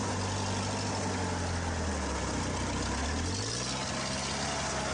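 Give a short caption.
Isuzu 93 diesel engine of a homemade tracked rice tractor running under load.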